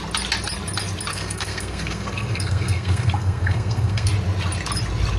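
Silicone whisk beating thin spiced curd in a stainless steel pot: wet sloshing with many light irregular clicks as the whisk knocks against the pot.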